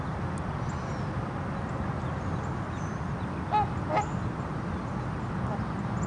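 A swan gives two short honking calls in quick succession about three and a half seconds in, over a steady low background rumble.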